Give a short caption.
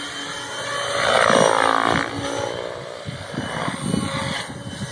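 Compass radio-controlled model helicopter flying fast passes, the whine of its rotor and motor sliding up and down in pitch as it swoops nearer and farther.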